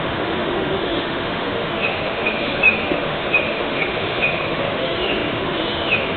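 A songbird singing a phrase of short clear whistled notes, about two a second, ending in a couple of falling slurs, over a steady background hiss. It starts about two seconds in.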